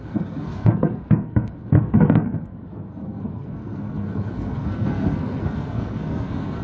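Fireworks shells bursting: a rapid string of sharp bangs between about a half and two and a half seconds in, followed by a steady low rumble.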